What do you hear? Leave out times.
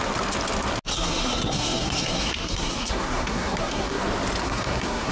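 Fast river water rushing over rocks: a steady noise throughout, with a few light clicks and taps.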